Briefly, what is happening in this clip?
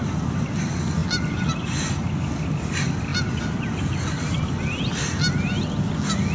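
Short bird calls repeating on and off over a steady low rumble.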